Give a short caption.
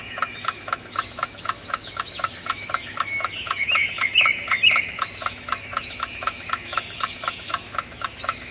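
A clock ticking at an even pace.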